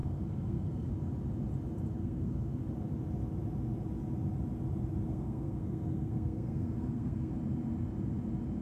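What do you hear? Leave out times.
Airliner cabin noise in flight: a steady, loud rumble of engines and rushing air with a constant low hum.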